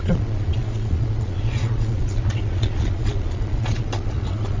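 Close-miked eating: chewing of black-bean noodles and a short slurp, with light clicks of chopsticks and spoons against bowls, over a steady low electrical hum.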